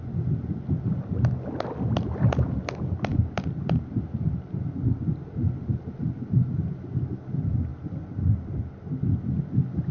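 A low, uneven rumbling drone with a steady hum underneath. About one and a half seconds in comes a quick run of about eight sharp clicks, roughly three a second, which stops about four seconds in.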